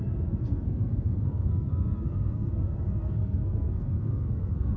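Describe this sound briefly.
Steady, even rumble of an Airbus A350-941 in flight, heard inside the passenger cabin: the noise of its Rolls-Royce Trent XWB engines and the airflow along the fuselage.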